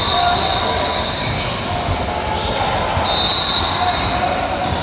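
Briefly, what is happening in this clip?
Indoor basketball game: a ball bouncing on the court, with high squeaks and voices echoing in a large gym.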